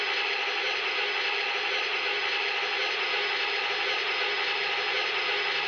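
Model train sound system playing the gas-turbine sound of an MTH O gauge Canadian National Turbo Train: a steady hissing turbine whine while the train stands waiting to depart.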